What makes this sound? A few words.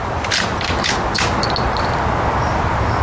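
rifle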